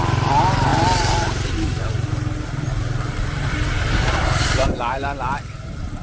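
Strong wind buffeting the microphone: a steady low rumble that eases slightly about five seconds in.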